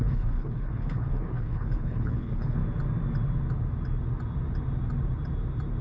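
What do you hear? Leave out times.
Steady low engine and tyre rumble heard inside a moving car's cabin.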